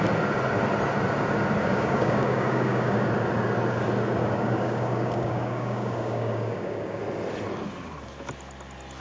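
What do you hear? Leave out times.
Car driving along a road: a steady engine drone under tyre and road noise.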